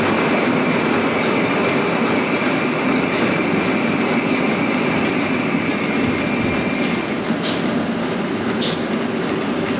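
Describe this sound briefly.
HO-scale Märklin model trains running on the layout: the steady whir of motor and wheels on the track as a freight train of wagons rolls past.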